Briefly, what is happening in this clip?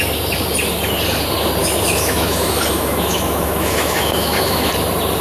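Forest ambience: a steady, high insect buzz.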